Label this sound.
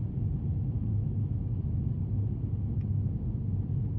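airliner cabin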